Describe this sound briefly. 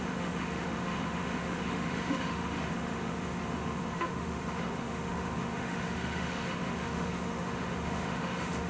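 TCM E830 wheel loader's diesel engine idling steadily, with a few short metallic clinks from work on the snow-plow mounting.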